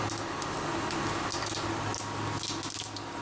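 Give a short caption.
Mustard seeds spluttering in hot oil in a pan, irregular sharp pops and crackles.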